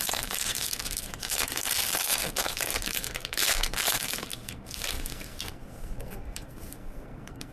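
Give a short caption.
Foil wrapper of a trading-card pack torn open and crinkled by hand, a dense crackling rustle.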